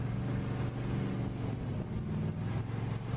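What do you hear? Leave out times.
Dirt-track race car's engine heard from inside the cockpit, running steadily at an easy pace on laps without racing.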